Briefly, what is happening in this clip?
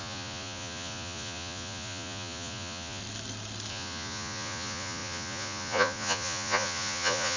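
Sliced red onion and garlic sizzling in hot oil in a nonstick pan as the sauté for the afritada begins.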